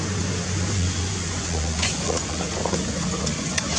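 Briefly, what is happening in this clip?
Steady low hum of a motor vehicle engine running.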